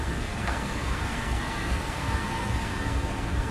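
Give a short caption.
Steady city street noise with a heavy low rumble and a constant thin high whine over it.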